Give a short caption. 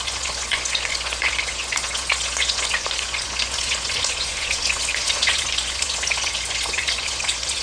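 Egg-battered mushroom slices frying in hot oil in a pan, sizzling steadily with a constant fine crackle.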